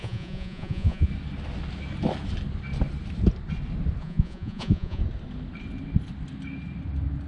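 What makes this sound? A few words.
motorcycle engine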